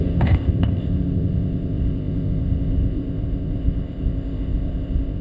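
Car driving on a paved road, heard from inside the cabin: a steady low engine and road rumble that cuts in suddenly just after the start, with two light clicks about half a second in.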